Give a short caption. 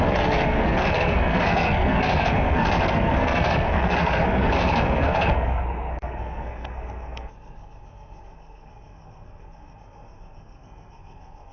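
A train passing at speed.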